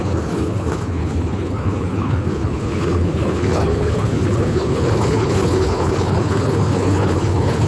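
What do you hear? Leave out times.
A pack of figure-8 race cars' engines running hard together at close range, making a steady, dense engine noise. The pitch keeps rising and falling as individual cars pass, accelerate and lift for the turns.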